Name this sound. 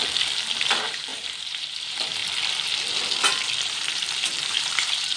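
frying fish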